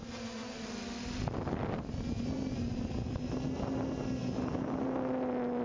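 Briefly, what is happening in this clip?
Multirotor drone's electric motors and propellers humming steadily, heard from the onboard GoPro, with wind hiss.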